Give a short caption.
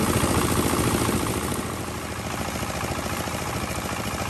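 Engine-driven rice thresher running steadily, its small engine humming while the drum beats the rice and grain and straw rattle through the machine.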